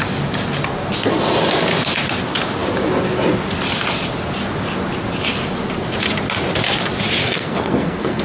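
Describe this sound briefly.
A 25 cm square of origami paper handled and folded by hand: crinkling and rustling, with sharp crackles as creases are pressed in and the sheet is opened out. The crackles come thick and fast for most of the stretch.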